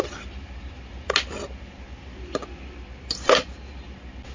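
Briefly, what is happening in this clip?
Several short, sharp clinks and knocks of a metal mixing bowl and spatula against a glass baking dish while thick cake batter is poured in and scraped out.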